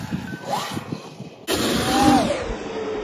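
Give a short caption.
Electric dirt bike's motor whining, its pitch rising and falling as the throttle is worked, over rushing wind noise.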